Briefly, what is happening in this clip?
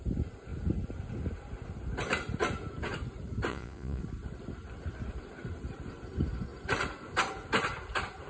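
Footsteps through brush with metal clanks and knocks from a wheeled boat-tram cart and its rusty pipe rails.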